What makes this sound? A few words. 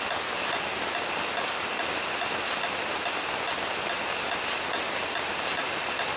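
ticking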